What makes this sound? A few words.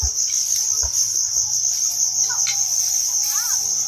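insects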